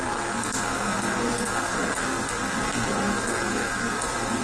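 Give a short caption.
Computer keyboard and mouse clicks: scattered light ticks with a few sharper clicks, over a steady background hum and hiss.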